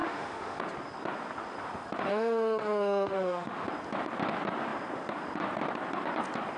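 Aerial fireworks display: a quick string of sharp bangs and pops from bursting shells, thickening into dense crackling from about halfway through, then thinning out near the end.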